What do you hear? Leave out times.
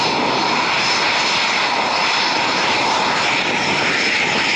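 Eurofighter Typhoon twin EJ200 turbofan jet engines running as the fighters taxi.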